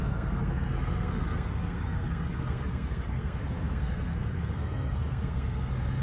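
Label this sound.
airplane engine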